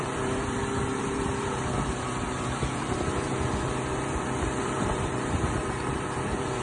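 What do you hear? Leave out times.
Motorboat engine running steadily at cruising speed, with water rushing through the churning wake and irregular low buffeting.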